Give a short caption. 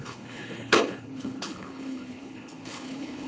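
Scattered footsteps, scuffs and knocks on concrete and rubble inside a small concrete air raid shelter.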